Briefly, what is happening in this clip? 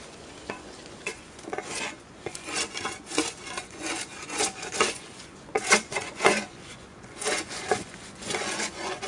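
Steel shovel blade scraping bark off a log in runs of quick strokes with short pauses between, now and then giving a sharp metallic clink.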